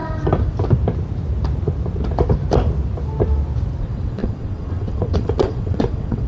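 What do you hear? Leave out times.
Soft wet slaps and knocks of slices of marinated meat being handled and pressed onto a vertical trompo spit, with a few sharper knocks.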